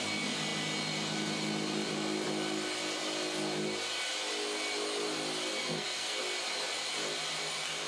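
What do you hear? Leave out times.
Rupes dual-action polisher running steadily against the car's door paint during machine polishing for paint correction.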